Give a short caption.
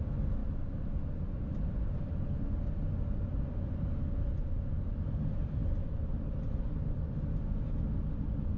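Steady road and engine noise inside a van cruising at highway speed, a low rumble with a faint steady hum.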